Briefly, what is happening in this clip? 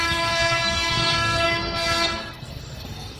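Street traffic rumbling.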